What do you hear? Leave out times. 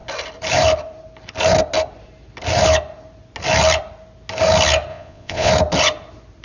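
Round hand file rasping across a steel knife blade clamped in a vise, refiling the weld-filled open stop notch.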